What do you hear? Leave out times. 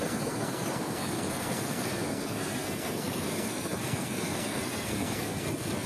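Steady rush of a monsoon-swollen waterfall, with wind buffeting the microphone.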